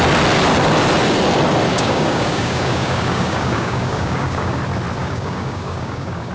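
Pallets of aircraft decoy flares igniting and burning inside a military ammunition storage box: a loud, steady rushing noise that slowly fades.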